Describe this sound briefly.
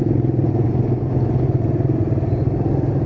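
Motorcycle engine running as the bike is ridden along a rough dirt track, heard on board with road rumble.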